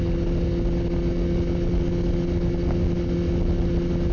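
Motorcycle engine running at a steady cruise, its pitch holding constant, with wind buffeting the helmet microphone.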